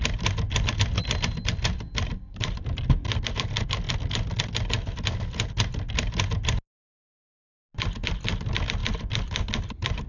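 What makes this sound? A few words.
typewriter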